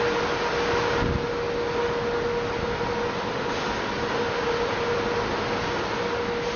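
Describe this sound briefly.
Renfe AVE high-speed electric trains at a station platform.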